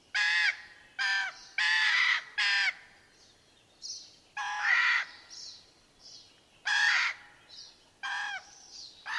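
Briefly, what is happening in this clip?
Juvenile common raven giving a long series of harsh calls, singly and in quick pairs, with fainter higher-pitched calls between them. It is a recording played back over a loudspeaker.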